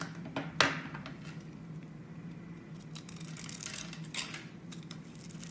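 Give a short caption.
A metal blade scraping and shaving curls off bars of soap, in short crisp scrapes that come in clusters with pauses between, over a faint steady low hum.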